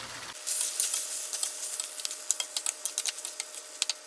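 Cubes of bottle gourd with shrimp and chorizo sizzling in a wok while being stirred with a metal spatula, with many quick clicks and scrapes of the utensil against the pan.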